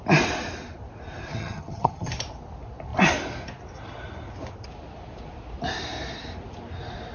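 A man's breathy sighs of effort, three of them, each falling away at the end, as he strains to loosen the oil drain nuts under the motorcycle, with a light click between the first two.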